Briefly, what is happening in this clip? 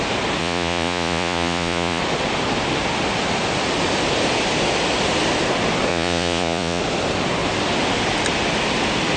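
Steady rushing of river water, an even, unbroken noise.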